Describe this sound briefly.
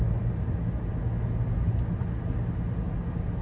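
Steady low rumble of a car's tyres and engine, heard from inside the cabin while driving.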